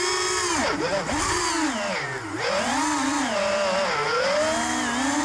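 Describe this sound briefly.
FPV quadcopter's brushless motors and HQProp propellers whining in flight, the pitch rising and falling constantly with throttle changes.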